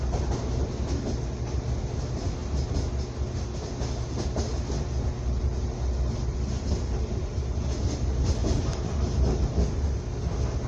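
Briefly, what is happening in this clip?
Train running at speed, heard from inside the carriage: a steady low rumble of wheels on rail with a few sharp clicks now and then.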